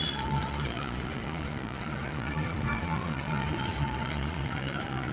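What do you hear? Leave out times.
Railway station platform ambience: a steady low rumble with faint, scattered distant voices.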